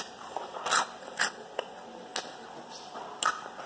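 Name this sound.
chewing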